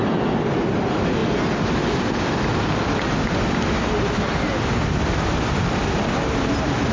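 Bellagio fountain's tall water jets falling back onto the lake: a steady rush and splash of water.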